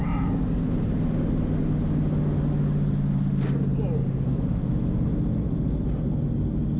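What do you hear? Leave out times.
Turbocharged Ford Coyote 5.0 V8 heard from inside the Mustang's cabin making a wide-open-throttle pull in third gear on boost: after a steadier stretch.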